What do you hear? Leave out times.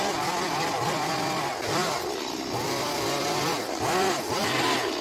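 Petrol chainsaw carving into a wooden log, its engine speed rising and falling over and over as the chain bites and is eased off.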